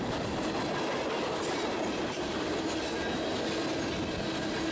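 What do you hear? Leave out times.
Freight cars of a mixed manifest train rolling past close by: a continuous loud rumble and clatter of steel wheels on rail, with a steady whining tone running through it and an occasional sharp clack.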